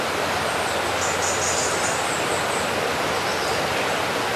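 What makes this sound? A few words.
bird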